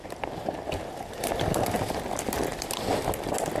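Footsteps crunching in snow while pushing through dry brush: irregular crackling and snapping clicks of twigs and branches. They get busier from about one and a half seconds in.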